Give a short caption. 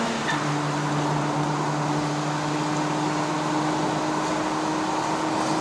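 A 2015 Honda City's 1.5-litre i-VTEC four-cylinder engine, in a car converted to a five-speed manual, heard from the cabin pulling hard at high revs.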